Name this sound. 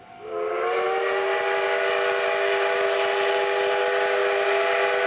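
steam whistle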